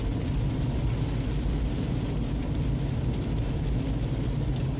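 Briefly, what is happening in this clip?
Steady road noise inside a moving car's cabin on a wet highway: a low, even rumble of tyres and engine with a fainter hiss of water and rain over it.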